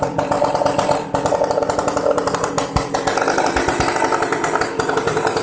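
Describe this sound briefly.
Makita E2835 two-stroke chainsaw engine running with no bar or chain fitted, on a test run after cleaning.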